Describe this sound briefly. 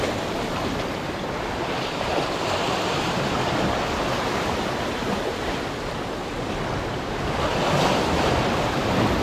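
Small waves surging and washing over the boulders of a rock breakwall.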